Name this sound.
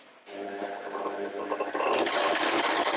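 sewing machine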